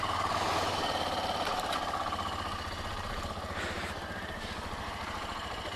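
Benelli BN 125's single-cylinder engine idling steadily, a low, even pulse.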